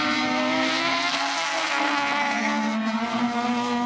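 Mazda RX-7 race cars' 13B rotary engines running hard together, a steady high engine note that shifts lower about two and a half seconds in.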